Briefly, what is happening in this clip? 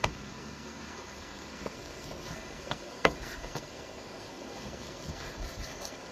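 Cleaver chopping a rack of lamb into chops on a wooden chopping board: about six sharp chops at uneven intervals.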